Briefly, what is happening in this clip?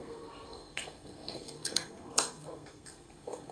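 A small child eating rice and chicken curry with a spoon: chewing and mouth smacks, heard as irregular short, sharp clicks.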